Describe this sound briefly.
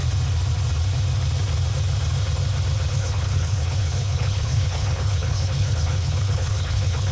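Cammed engine idling steadily on a new Summit Racing four-barrel carburetor while its idle mixture screws are being set by quarter turns for the highest vacuum and a smoother idle.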